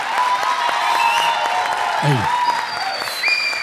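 Studio audience and judges applauding, with voices and a few held tones over the clapping.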